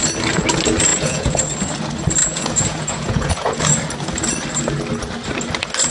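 Hooves of a working horse and people's footsteps on a dirt forest track as the horse drags a log, an irregular run of knocks and scuffs.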